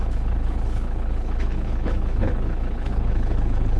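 Hymer motorhome's engine idling with the vehicle stopped, heard from inside the cab as a steady low drone.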